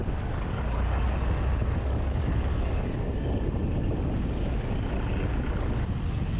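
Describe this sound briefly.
Yamaha Grand Filano scooter being ridden on the road: engine running, with heavy low road and wind rumble on the microphone.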